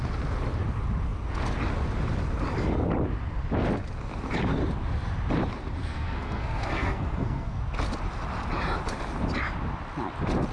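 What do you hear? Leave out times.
Mountain bike riding down a dirt jump line, heard through an action camera: wind rushing over the microphone, tyres on dirt, and repeated rattles and knocks from the bike and its landings.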